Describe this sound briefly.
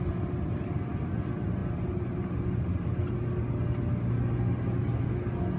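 Steady low hum and rumble of background room noise, unbroken, with a few faint ticks.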